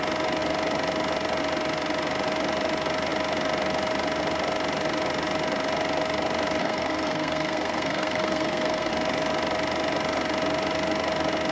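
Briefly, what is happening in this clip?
Cine film projector running: a steady mechanical whirr with a constant high hum over a hiss, from the motor and film mechanism.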